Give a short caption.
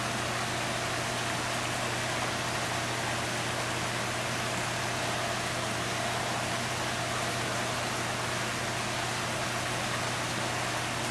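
Steady, even rush of moving water with a constant low hum underneath, unchanging throughout.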